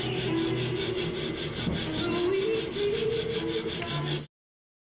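Hand file rasping across the steel lever cap nose of a shoulder plane held in a vise, in quick, even strokes, filing the nose square. The filing stops abruptly about four and a half seconds in.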